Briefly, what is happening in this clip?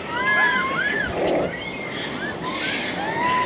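Many Japanese macaques calling at once: short, arched coo calls and chirps that rise and fall, overlapping throughout.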